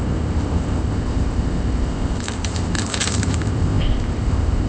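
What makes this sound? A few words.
sprinkles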